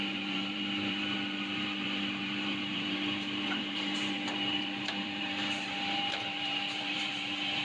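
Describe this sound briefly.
FZ-360 edge banding machine running.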